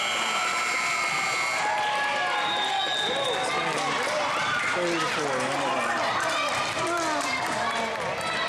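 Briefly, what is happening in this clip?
Youth basketball game in a gym: the ball bouncing, sneakers squeaking on the hardwood and voices from the players and crowd.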